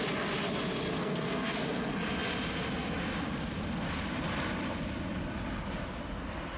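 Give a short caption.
Boeing 737-800's CFM56-7B turbofan engines at take-off thrust.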